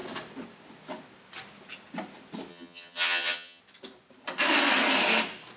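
Cardboard box flaps being folded down with light rubs and taps, then packing tape pulled off a handheld tape gun across the box seam: a short rasp about three seconds in, and a longer, louder rip lasting about a second near the end.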